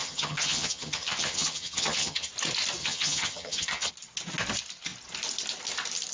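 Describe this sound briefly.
A cat's paws batting and scrambling on a bathtub floor: rapid, irregular taps and light splashy clicks.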